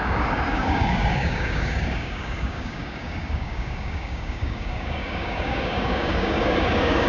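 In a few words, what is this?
jet engine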